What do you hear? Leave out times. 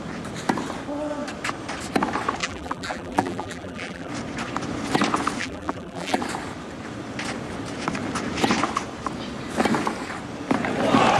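Tennis rally on a clay court: racket strikes on the ball at irregular spacing, many of them with a player's grunt, and shoes scuffing on the clay.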